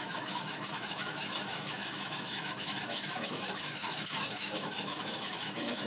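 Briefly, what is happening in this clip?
Wire whisk scraping around a skillet in quick, even strokes, stirring a milk-and-flour sauce as it starts to thicken.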